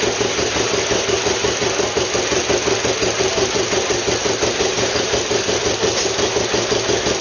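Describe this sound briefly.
Antique stationary gas engine, wagon-mounted, running steadily with a rapid, even beat.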